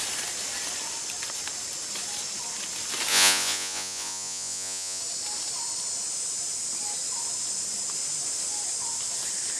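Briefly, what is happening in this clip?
Steady high-pitched insect drone in the forest, with three short bursts of noise over it.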